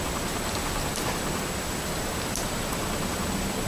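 Two soft clicks of needle-nose pliers working thin copper wire, about a second in and again about a second and a half later, over quiet room hiss.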